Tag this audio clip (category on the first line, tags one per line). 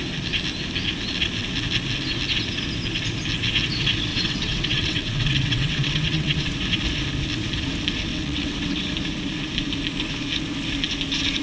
Soundscapes > Nature
nature
natural-soundscape
weather-data
Dendrophone
soundscape
sound-installation
phenological-recording
alice-holt-forest
artistic-intervention
raspberry-pi
modified-soundscape
field-recording
data-to-sound